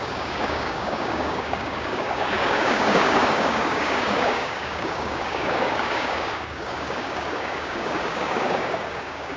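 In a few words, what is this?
ocean waves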